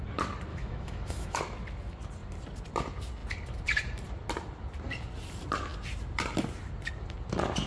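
Pickleball rally: sharp, hollow pops of paddles striking a plastic pickleball and the ball bouncing on the hard court, about ten irregularly spaced hits over a steady low background rumble.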